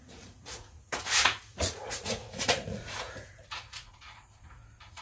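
Irregular light clicks and knocks of metal hardware and tools being handled during reassembly of the ATV's swing arm, about ten short strikes spread unevenly, busiest in the first three seconds.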